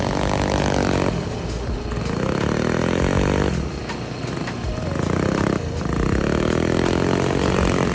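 Drift go-kart's small engine revving hard in repeated climbs. Each rise in pitch lasts about two seconds and then drops off as the throttle is lifted.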